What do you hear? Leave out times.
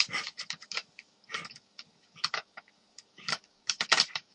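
Flat screwdriver clicking and scraping against the plastic fill plug of a Xerox toner cartridge as the plug is prised loose, in irregular clusters of sharp clicks.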